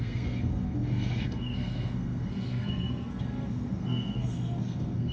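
Sydney Trains double-deck electric train standing at the platform, humming steadily. Short high beeps repeat about once a second from about one and a half seconds in.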